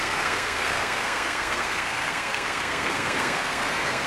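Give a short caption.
Concert hall audience applauding, a dense, steady clapping that holds an even level throughout.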